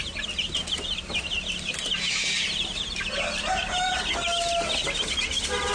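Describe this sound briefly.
A brood of young Bangkok gamefowl chicks peeping continuously in a heated brooder box.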